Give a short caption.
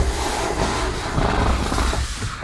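Glossy pages of a large hardcover book being turned one after another close to the microphone: paper rustling and crackling, with a few soft low thumps as pages settle and hands press on the book.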